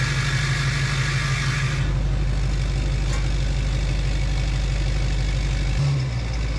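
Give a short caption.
LBZ Duramax 6.6 L V8 turbo-diesel running just after start-up on a rebuilt turbo with only a downpipe fitted, loud.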